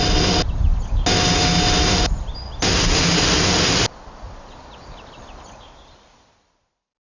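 TV static: three loud bursts of hissing white noise with a steady whine running through them, each cut off abruptly. A faint background follows and fades out to silence.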